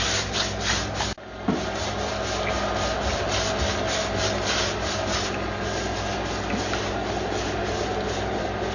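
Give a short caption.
Paintbrush scrubbing chalk paint onto the wood of a buffet in quick repeated scratchy strokes.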